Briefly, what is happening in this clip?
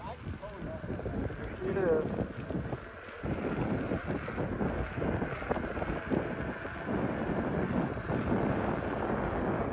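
Electric unicycle hub motor whining as it rides along.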